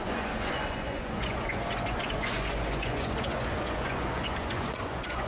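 Hot oil in a street-stall deep fryer, with a scatter of small crackles and drips as a mesh strainer skims through it.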